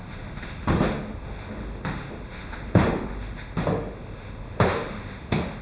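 Freestyle footbag footwork: irregular knocks and scuffs of sneakers hopping and landing on a hard floor, mixed with taps of the footbag on the shoes, roughly one a second.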